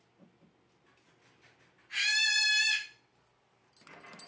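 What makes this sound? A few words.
animal call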